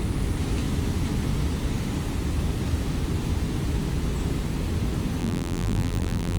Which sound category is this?
Soundscapes > Nature